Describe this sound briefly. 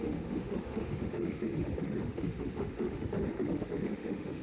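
Sydney Trains double-deck electric train pulling away from the platform.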